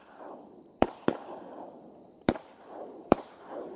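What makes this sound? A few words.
shotgun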